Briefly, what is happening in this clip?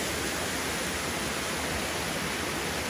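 Small woodland waterfalls and a rocky stream giving a steady rush of falling and splashing water.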